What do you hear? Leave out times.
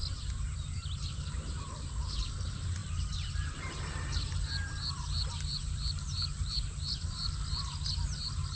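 Birds chirping and calling over a steady low rumble of outdoor background noise.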